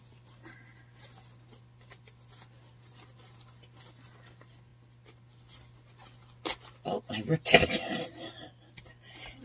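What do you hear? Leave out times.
Wired ribbon loops rustling and crinkling as they are fluffed and pulled into place by hand: scattered soft rustles over a steady low hum.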